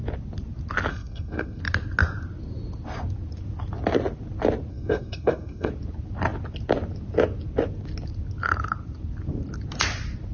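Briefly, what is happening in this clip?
A chunk of chalk crunching between the teeth as it is bitten and chewed close to the microphone.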